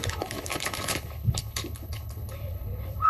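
Plastic snack bag of corn sticks crinkling and rustling as it is handled, then near the end a short, loud falling whistle.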